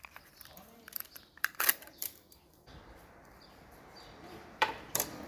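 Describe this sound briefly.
Plastic and card packaging of a new distributor contact point set crinkling and clicking as it is opened by hand.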